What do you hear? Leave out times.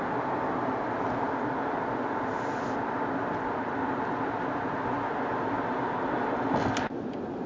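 Steady road and engine noise inside a moving car, with a couple of brief clicks.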